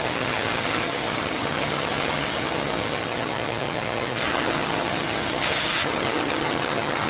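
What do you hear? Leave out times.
Rinse-station spray nozzles hissing and water rushing over a conveyor of glass formers, with a steady machine hum underneath.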